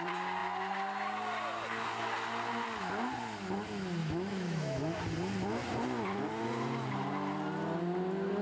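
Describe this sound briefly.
Ford Escort Mk2 rally car's engine revving hard at full throttle. Its pitch climbs through the gears.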